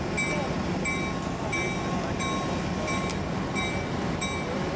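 Union Pacific EMD E9 diesel locomotive rumbling as it moves slowly, its bell ringing in a steady rhythm about once every two-thirds of a second.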